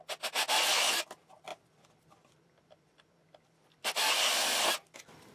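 Power drill with a half-inch bit boring holes through a PVC pipe wall: two rasping bursts of about a second each, one near the start and one about three and a half seconds in.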